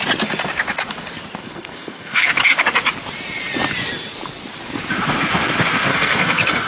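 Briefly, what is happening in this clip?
Griffon vultures calling.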